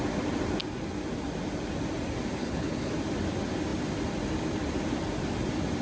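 Steady rushing flight-deck noise of a Boeing 737-800 on final approach, airflow and engine noise with no voices, and a brief click about half a second in.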